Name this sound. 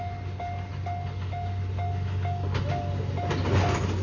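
train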